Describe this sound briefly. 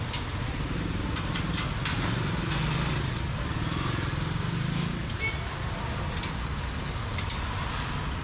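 Busy street-market ambience.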